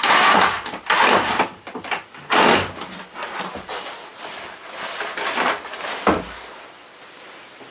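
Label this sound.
wooden counter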